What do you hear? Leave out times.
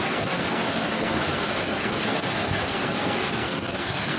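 Steady rain falling, an even hiss with occasional sharp drips.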